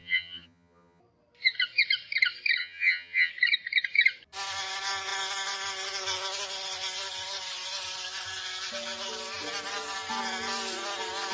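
Two runs of rapid, high-pitched, repeated chirping calls from a king penguin chick. At about four and a half seconds in they give way abruptly to the steady wing buzz of flies and a wasp.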